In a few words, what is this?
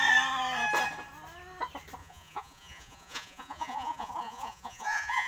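rooster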